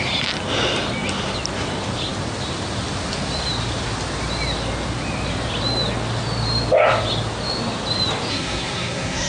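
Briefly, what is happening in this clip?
A dog barking.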